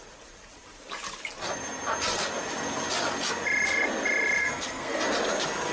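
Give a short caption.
Upright vacuum cleaner running over carpet, with some knocks, while a telephone rings in the British double-ring pattern.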